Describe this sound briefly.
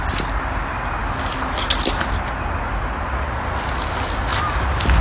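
A short breathy puff as a child blows through a plastic bubble wand.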